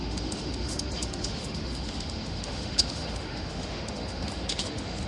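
Steady low outdoor rumble on a carried phone microphone, with a faint, steady high chirring of insects over it. Two light clicks come about two and a half and four seconds in.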